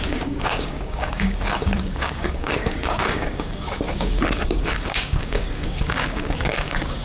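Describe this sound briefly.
Close-miked biting and chewing of a fried chicken lollipop.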